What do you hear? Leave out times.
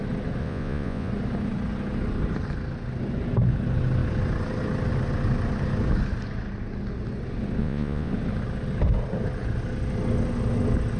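2007 Hyundai Porter II's diesel engine idling steadily.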